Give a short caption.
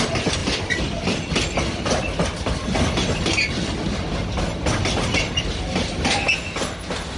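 Container freight train's loaded flat wagons rolling past at close range: a steady rumble of wheels on rail with dense clattering and knocking, and a few brief high wheel squeals here and there.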